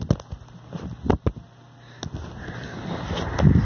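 A smartphone, recording through its own microphone, clattering on the floor after being dropped: a few sharp knocks as it bounces, the loudest about a second in. Low handling noise follows near the end as it is picked up.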